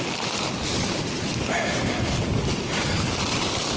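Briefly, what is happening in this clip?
Strong wind buffeting the microphone while the nylon fabric of an MSR Elixir 2 tent rustles and crackles in quick, uneven bursts as it is handled during take-down.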